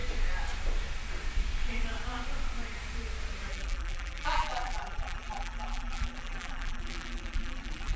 Ave. S, Seattle, WA, USA - City Plan Echoes (Underground Tour 3)
Lower level of the Maynard Building. The Yesler "jog" explanation. Footsteps, movement within business above and vehicle sounds from above. "Bill Speidel's Underground Tour" with tour guide Patti A. Stereo mic (Audio-Technica, AT-822), recorded via Sony MD (MZ-NF810).